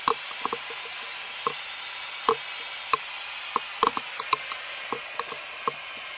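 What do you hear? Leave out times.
Steady radio static hiss from a scanner sweeping the radio frequencies, with an irregular scatter of sharp clicks and ticks over it.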